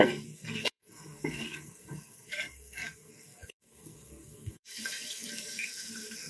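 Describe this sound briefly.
Spoon scraping and clinking against a granite-coated pan while onions and spices are stirred.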